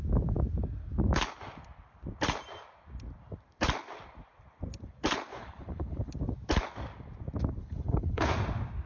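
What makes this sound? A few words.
pistol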